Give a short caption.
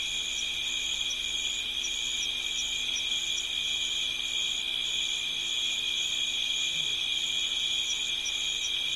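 Night insect chorus of crickets: a steady, shrill trill, with a higher chirp pulsing in an even rhythm over it.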